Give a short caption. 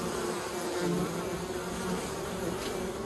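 A large colony of honeybees buzzing in a steady, wavering hum.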